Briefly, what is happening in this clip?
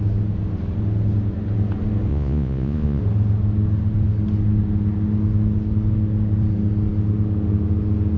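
An engine running steadily at an unchanging pitch: a low, continuous drone.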